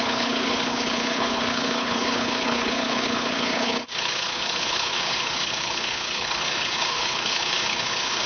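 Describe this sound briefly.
Engine-driven machinery of an aquatic weed harvester and shore conveyor running steadily with a constant whine while unloading cut weeds.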